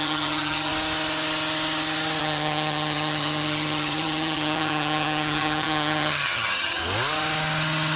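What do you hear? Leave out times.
Stihl HS56C two-stroke hedge trimmer trimming a shrub, its engine revving up and dropping back toward idle several times as the throttle is let off and squeezed again.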